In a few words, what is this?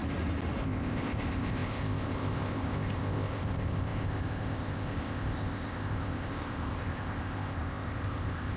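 freight train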